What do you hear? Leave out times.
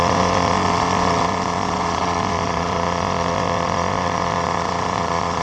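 Motorcycle engine running steadily at cruising speed, heard from a camera mounted on the moving bike.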